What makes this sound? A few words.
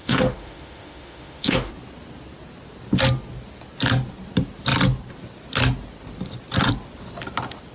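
slime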